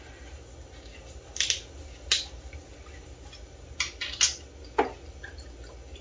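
A few faint, scattered clicks and taps from a miniature plastic bottle of whipped cream vodka being handled and its cap twisted open over the countertop, about five in all.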